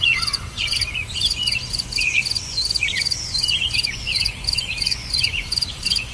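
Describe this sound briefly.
Outdoor nature ambience: small birds chirping in quick, repeated short calls throughout, over a steady low rumble.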